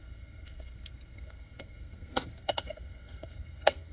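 Scattered light clicks of a small screwdriver working the screws of a laptop's display hinge, about seven in all, with the sharpest click near the end.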